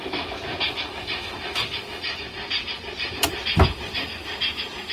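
Model railway turntable and locomotive mechanism running: a soft, rhythmic whirring pulse repeating a few times a second, with a sharp click and then a thump a little before four seconds in.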